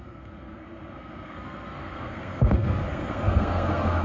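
Fireworks shells bursting overhead: one loud sharp bang about halfway through, rumbling and echoing afterwards, then a second, softer boom about a second later.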